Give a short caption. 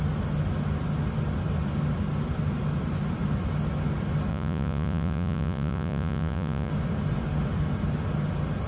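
Steady cabin drone inside an airliner cockpit during taxi: engines idling and air systems running, a constant low hum under an even rush with no change.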